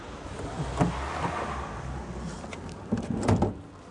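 Driver's door of a Volkswagen Polo being unlatched and opened: a cluster of clicks and knocks about three seconds in, after a stretch of rustling noise.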